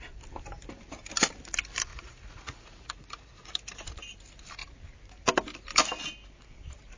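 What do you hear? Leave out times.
Firewood being struck and broken: about a dozen sharp wooden knocks and cracks at irregular intervals, some with a brief clinking ring.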